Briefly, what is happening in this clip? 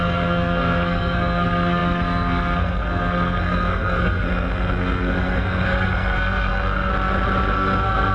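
Laydown enduro racing kart's engine heard from on board at speed.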